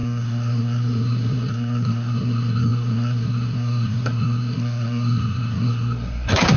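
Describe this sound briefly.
Euhomy commercial ice maker running: its pump circulates water that pours and trickles down over the evaporator's ice-cube grid, over the machine's steady low hum.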